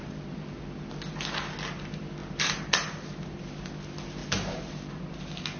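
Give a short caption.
Scattered short clicks, taps and knocks of small objects being handled.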